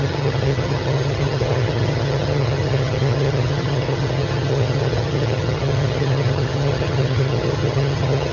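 Steady low machine hum, unchanging, over a faint hiss.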